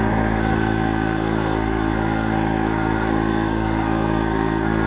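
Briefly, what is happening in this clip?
Laboratory electrode film coater running an automatic coating pass: a steady mechanical hum with many fixed tones, from the vacuum chuck's pump and the drive pushing the doctor-blade applicator across the foil.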